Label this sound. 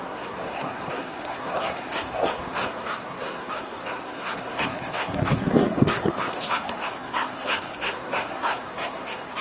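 dog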